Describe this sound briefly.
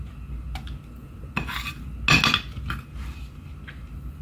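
Metal spoon scraping and tapping as a sticky chocolate crumb mixture is scooped from a plate into a plastic tray: small irregular clicks throughout.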